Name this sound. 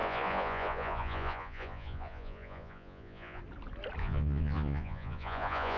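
water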